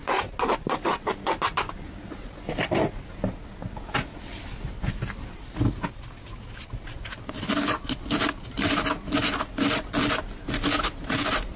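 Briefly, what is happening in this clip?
Kitchen knife slicing through fresh leeks onto a plastic cutting board: a run of crisp, even cuts, with a few scattered cuts and a lull early on before a steady chopping rhythm settles in.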